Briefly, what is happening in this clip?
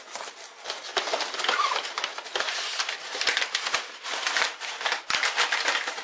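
Cardboard box being opened and crumpled brown kraft packing paper crinkling and rustling as it is handled and lifted out.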